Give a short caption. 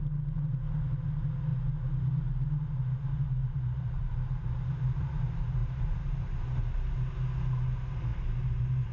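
Bass boat's outboard motor running under way, with water rushing along the hull and wind on the microphone.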